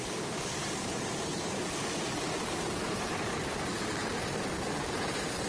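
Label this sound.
jet engine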